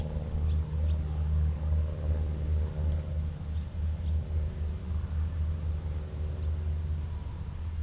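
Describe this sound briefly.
Engine idling nearby, a low steady hum, with a few brief high bird chirps over it.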